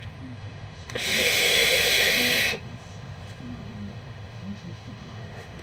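Air drawn through a Hellvape Fat Rabbit RTA's airflow slots on an inhale, with the bottom airflow fully open and the top partly closed. It gives one steady airy hiss, starting about a second in and lasting under two seconds.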